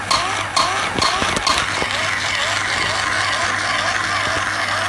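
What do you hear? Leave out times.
Masudaya battery-operated barking plush dog toy running.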